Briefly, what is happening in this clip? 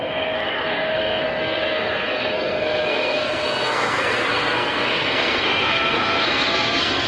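Boeing 777F freighter's GE90 turbofans on final approach, passing low.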